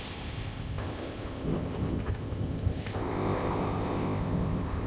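Ocean surf breaking and washing up the beach close by. A wave's rush of whitewater swells louder about three seconds in.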